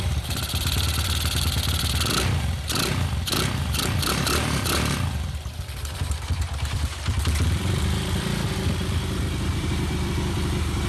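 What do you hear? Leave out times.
Honda GL100's single-cylinder four-stroke engine revved repeatedly through an aftermarket exhaust, the throttle opened and let drop back several times.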